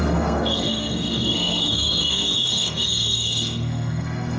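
Cicada buzzing: one steady high-pitched drone that starts about half a second in and stops after about three seconds, over a low background rumble.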